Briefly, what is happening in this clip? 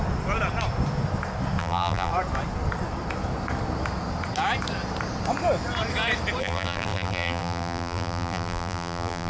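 Outdoor cricket-field ambience: a steady low rumble of wind on the microphone.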